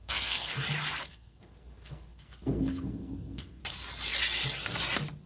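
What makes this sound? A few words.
knife sharpening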